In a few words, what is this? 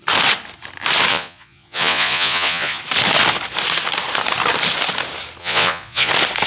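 paper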